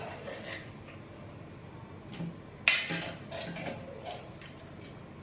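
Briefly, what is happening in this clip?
A metal spoon clinking against cookware as cooked potatoes, banana stem and chilies are scooped from a pressure cooker into a bowl.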